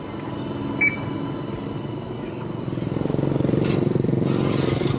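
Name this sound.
vehicle engine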